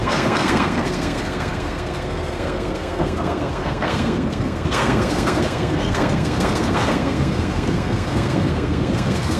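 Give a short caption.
Freight cars (tank cars and a covered hopper) rolling past at close range: a steady rumble of steel wheels on rail, with irregular clacks as the wheels cross rail joints.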